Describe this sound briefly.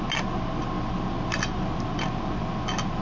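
A few light plastic clicks as a small brick-built toy starfighter is handled and jiggled in the hand.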